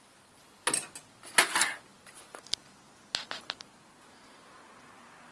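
Metallic clattering and sharp clicks from objects being handled on a workbench: a burst of clatter about half a second in, then a few sharper clicks just before the middle.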